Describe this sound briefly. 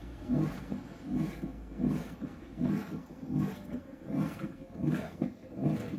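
Electrolux LEC 12 top-loading washing machine in its wash cycle, the agitator swinging back and forth through a load of white clothes and water.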